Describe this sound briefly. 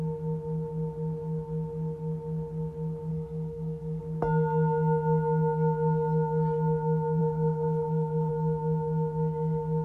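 A singing bowl ringing with a slow, pulsing waver.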